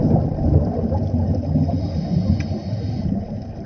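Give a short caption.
Scuba diving heard underwater: a dense low bubbling from exhaled air.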